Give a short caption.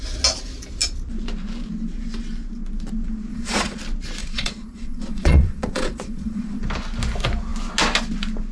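Scattered knocks and taps of work being handled.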